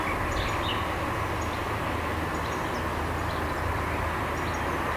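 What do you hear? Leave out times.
Riverside outdoor ambience.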